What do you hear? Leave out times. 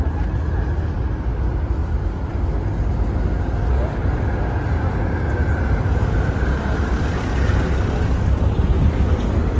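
Urban street ambience: steady traffic noise from passing cars, with faint voices in the background.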